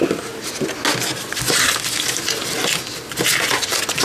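Paper and plastic crinkling and rustling as sticker sheets and their packaging are handled, with a sharper rustle about a second in.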